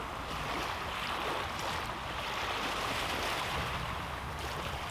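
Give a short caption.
Small waves lapping in shallow bay water, with wind rumbling on the microphone throughout.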